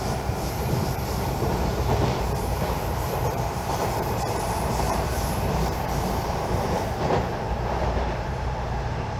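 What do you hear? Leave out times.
CPTM Line 8 electric commuter train running along the track, heard from inside the passenger car: a steady low rumble of wheels on rails, with a few clicks over the rail joints.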